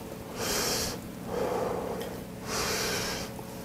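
A person blowing on a lift of hot ramyeon noodles to cool them: two breathy puffs about two seconds apart, with a softer breath in between.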